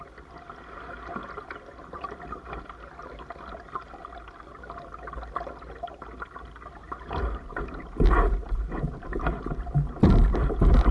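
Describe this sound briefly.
Kayak paddling on calm water: quiet paddle strokes and water sounds.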